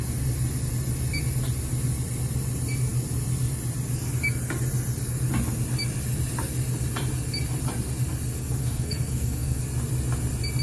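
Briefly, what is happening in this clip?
Steady low hum of a walk-in cooler's refrigeration equipment.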